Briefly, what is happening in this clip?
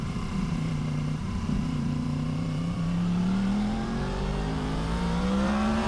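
2016 Yamaha MT-10's crossplane inline-four through an Akrapovic exhaust, under way on the road.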